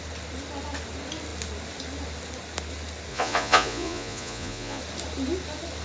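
Shabu-shabu hot pot on a tabletop gas burner hissing and sizzling steadily, with a few sharp chopstick-and-dish clinks about three to three and a half seconds in.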